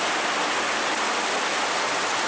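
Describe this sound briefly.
Heavy tropical downpour: a dense, steady hiss of rain falling on a wet road and running water.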